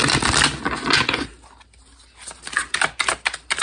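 A deck of oracle cards being riffle-shuffled: a dense, rapid flutter of card edges for about a second and a half, then after a short pause, scattered separate clicks as the cards are shuffled on by hand.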